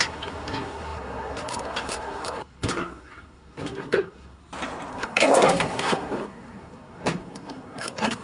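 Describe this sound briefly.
Clicks, clinks and knocks of hand tools and metal fittings being handled while a rubber gas hose is fitted to a regulator and gas pipe.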